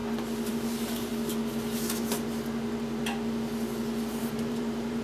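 Cardboard sheet covered with thermal paper rustling and scraping softly, with a few light clicks, as it is slid out of a microwave oven. A steady electrical hum runs underneath.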